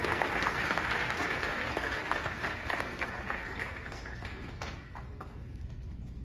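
Audience applauding, the clapping dying away over the last few seconds to a few scattered claps.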